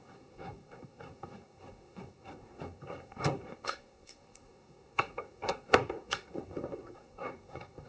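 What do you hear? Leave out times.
Crosshead screwdriver backing out the screws of the AM4 mounting brackets on a motherboard: irregular small clicks and short scraping bouts as the bit turns in the screw heads, with a few brief pauses between screws.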